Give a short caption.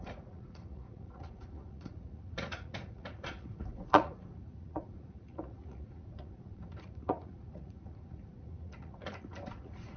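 Irregular small clicks and light knocks of a hand crimping tool and wire connectors being worked on a tabletop, over a steady low hum.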